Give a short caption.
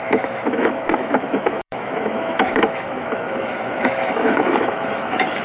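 Sewer inspection camera and its push cable being pulled back out of the pipe.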